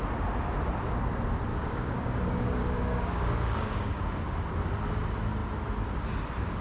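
Steady outdoor road-traffic noise, an even hum with a heavy low rumble.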